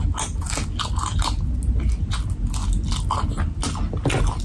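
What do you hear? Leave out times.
A person chewing and biting roasted chicken and fried potatoes, with many small, irregular crunches.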